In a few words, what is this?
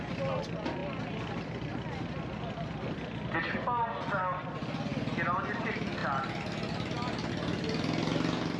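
crowd and cars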